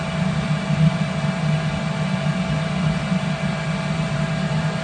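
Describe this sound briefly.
CNC turning center's spindle running steadily, a low hum with a few faint steady whining tones above it.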